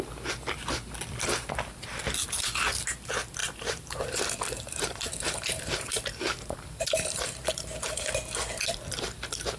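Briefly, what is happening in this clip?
A person biting and chewing crisp apple slices close to a microphone, making a run of crunches.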